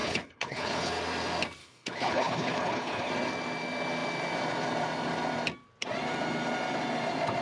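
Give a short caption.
Electric winch on a Can-Am side-by-side reeling in cable in stop-start runs, tightening woven wire fence through a fence stretcher. A steady motor whine that cuts off sharply half a dozen times, its pitch sinking slightly in the last long run as the fence takes up tension.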